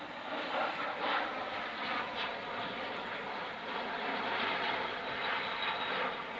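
Airbus A400M Atlas military transport passing overhead, its four turboprop engines giving a steady drone made up of many layered propeller tones.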